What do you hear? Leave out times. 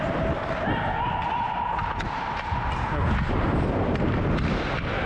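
Ice hockey skates scraping and carving on the ice during play, heard from the skater's own helmet, with scattered knocks of sticks and puck and a continuous rush of noise.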